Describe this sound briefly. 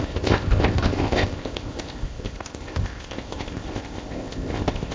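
Mountain bike rolling downhill over a rough dirt trail: a low rumble from the tyres and riding, with scattered clicks and rattles from the bike.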